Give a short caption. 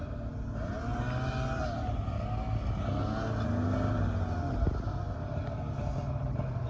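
Snowmobile engine running.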